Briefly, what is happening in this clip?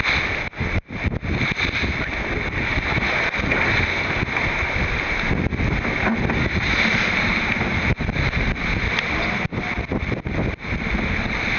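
Wind blasting across the microphone and water rushing past the hull of an IMOCA 60 racing yacht sailing fast in rough seas, buffeting in gusts, with a steady high whine underneath.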